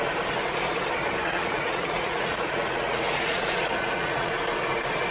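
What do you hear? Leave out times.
Steady engine and air noise of an airliner in flight, heard from inside the lavatory.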